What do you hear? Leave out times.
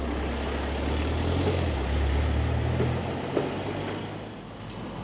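Street traffic.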